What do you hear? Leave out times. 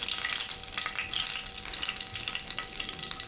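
Ajwain seeds and curry leaves crackling and sizzling in hot oil in a nonstick frying pan while a spatula stirs them: a tempering being roasted. A faint steady tone runs underneath.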